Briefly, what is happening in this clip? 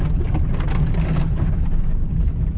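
Steady low rumble of engine and tyres heard inside an SUV's cabin driving over a rough dirt track.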